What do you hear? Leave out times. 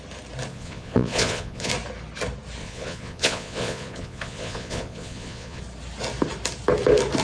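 Hands mixing flour and warm water into chapati dough in a plastic bowl, with irregular light knocks and scrapes as a plastic flour container is tipped and tapped over the bowl.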